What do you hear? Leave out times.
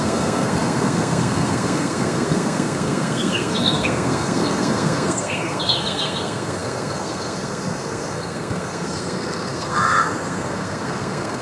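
Outdoor ambience of small birds chirping.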